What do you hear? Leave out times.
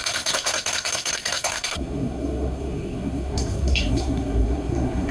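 Wire whisk beating egg in a bowl.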